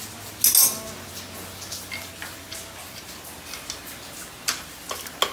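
Pliers clanking against the metal bracket of an electric horn: one sharp metallic clank about half a second in with a short ring, then a few lighter clicks near the end, over a steady low hum.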